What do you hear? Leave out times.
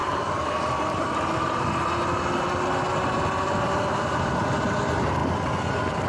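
Sur-Ron X electric dirt bike's motor and drivetrain whining, rising in pitch as it pulls away.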